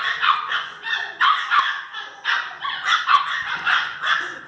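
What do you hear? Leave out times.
Two pinschers, an adult and a puppy, barking at each other in rapid, nonstop bursts of angry yapping.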